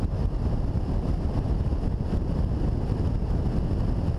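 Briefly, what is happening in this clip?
BMW touring motorcycle cruising at a steady speed, heard as an even rush of wind and road noise over the bike-mounted microphone, with no clear engine note or change in pace.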